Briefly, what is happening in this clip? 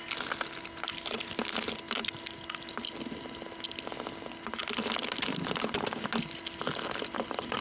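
Screwdriver scraping and clicking against the plastic back case of a Hantek 2D72 handheld oscilloscope, with irregular rattles and knocks as the case is handled.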